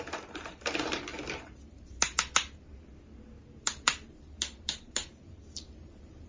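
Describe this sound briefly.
Hard plastic toy kitchen pieces being handled and tapped together: scattered sharp clicks and taps.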